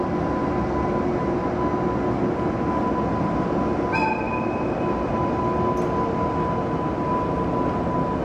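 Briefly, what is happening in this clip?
EH200 electric locomotive passing slowly while hauling an E6 Shinkansen set, its cooling blowers whining steadily over the rumble of wheels on rail.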